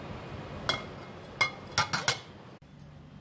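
Dishes clinking: about four light, sharp clinks in the middle, over a faint steady hiss.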